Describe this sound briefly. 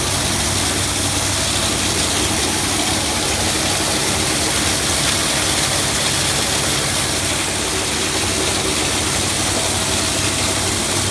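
Belt-driven crusher of an aluminum-plastic separating plant running steadily, its electric motor humming under the noise of the machine grinding aluminum-plastic scrap into flakes.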